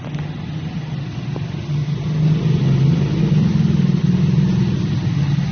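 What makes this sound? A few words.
motor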